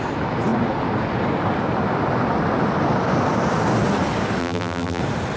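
Tesla Model S electric car rolling across paving toward the listener: an even rush of tyre and road noise with no engine sound, swelling to its loudest midway and easing off as the car slows to a stop.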